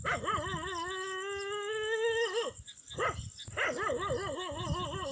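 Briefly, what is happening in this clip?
A dog barking in short sharp yelps.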